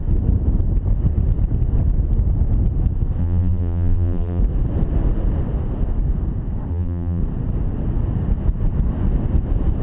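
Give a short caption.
Wind rushing over a paraglider pilot's camera microphone in flight on the descent to landing: a steady, loud, low rush of airflow that dips a little a few times.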